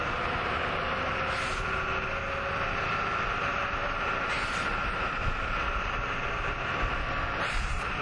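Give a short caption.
Jelcz M121M city bus heard from inside the cabin while driving: its diesel engine runs steadily under road and cabin noise.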